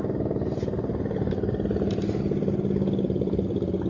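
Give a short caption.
An engine running steadily, an even low hum with a few faint clicks over it.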